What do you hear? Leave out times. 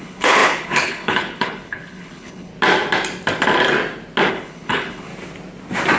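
Paint cans, tins and tools being handled on the floor: a handful of sharp knocks and clinks.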